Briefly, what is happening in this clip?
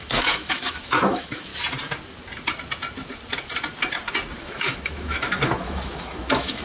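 Irregular clicks, clinks and light scrapes of a thin sheet-metal toy truck body being handled and worked by hand on a wooden bench, fingers pushing at its rusted tin battery retainer.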